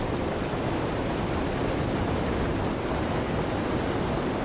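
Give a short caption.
Ocean waves and wind.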